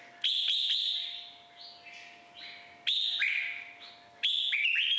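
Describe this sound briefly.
Red-whiskered bulbul singing.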